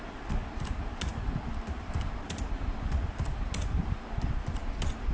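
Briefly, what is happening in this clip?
Typing on a computer keyboard.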